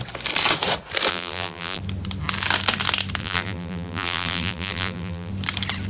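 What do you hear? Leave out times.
Slime being pressed, poked and squeezed by hand, making an irregular string of sticky squelches, pops and crackles.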